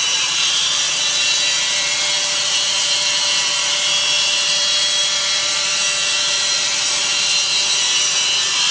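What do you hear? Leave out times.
A circular saw blade on a CNC router's spindle head cutting a wood panel: steady cutting noise with a high whine.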